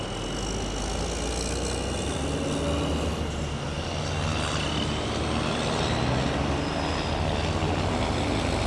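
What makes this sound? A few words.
siren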